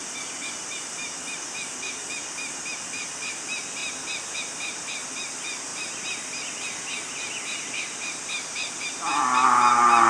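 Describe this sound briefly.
A long, steady series of rapid, high repeated notes, likely a bird, over an even high-pitched hiss of forest insects.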